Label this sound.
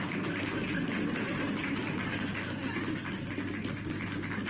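applause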